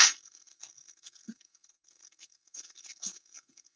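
Handling noises at a cooking griddle: a short noisy rush right at the start, then faint, scattered light clicks and taps.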